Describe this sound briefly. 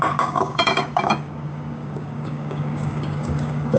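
Eating by hand from a plate: fingers picking up fish and rice, chewing and small clicks of food and dishware.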